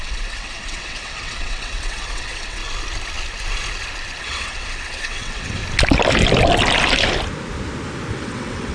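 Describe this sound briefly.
River water flowing steadily.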